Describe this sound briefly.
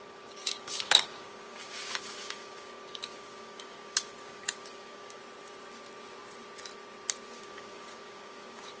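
Scattered small clicks and taps of plastic and metal as a Tram D201A 40-channel selector's cover and parts are handled and fitted together by hand.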